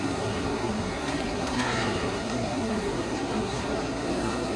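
Steady low rumble with a constant hum from inside a moving vehicle.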